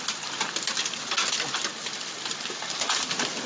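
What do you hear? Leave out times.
Mothball-sized hailstones pelting cars and the ground: a dense, irregular patter of sharp ticks and cracks over a steady hiss, with a few harder hits standing out.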